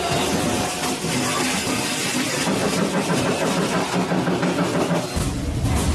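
Automatic CNC steel bending machine (press brake) running: a steady mechanical hiss with a quick run of clicks about three seconds in. The machine noise changes abruptly near the end.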